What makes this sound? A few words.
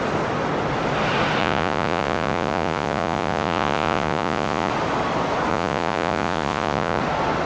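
water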